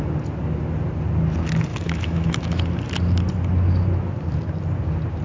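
Crunchy cheese puffs being chewed, with a run of short crisp crunches about one and a half to two and a half seconds in, over a steady low rumble.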